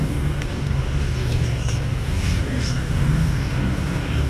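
Car engine running with a steady low rumble.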